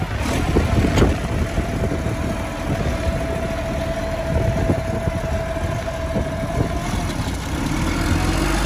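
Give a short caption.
Belarus 1523.3 tractor's diesel engine running after starting, as the tractor drives down off a trailer.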